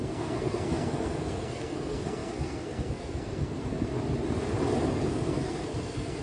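Sea waves breaking and washing up a shore of rounded stones, with wind rumbling on the microphone. The surf swells louder about four and a half seconds in.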